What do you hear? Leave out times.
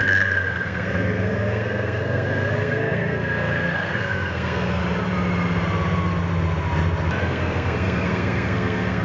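Type 74 tank's air-cooled V10 diesel running under load as the tank drives and turns, its note rising and falling as the revs change. A higher whine glides up and down in pitch over it.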